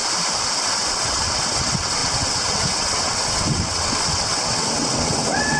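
Small waterfall splashing onto lake water: a steady hiss, with a kayak being paddled into the falling water. A brief falling whoop near the end.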